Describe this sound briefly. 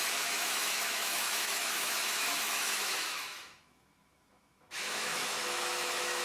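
Electric hand mixer with a balloon whisk running steadily, whirring as it whips egg white into foam in a ceramic bowl.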